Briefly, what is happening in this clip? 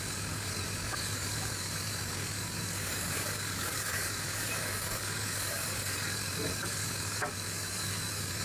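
Large band saw running steadily while an old wooden beam is fed through its blade: a constant motor hum under the hiss of the blade cutting wood.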